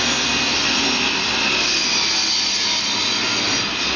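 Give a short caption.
Table-mounted circular saw running and ripping a wooden board into thin strips, the cutting noise over a steady motor hum.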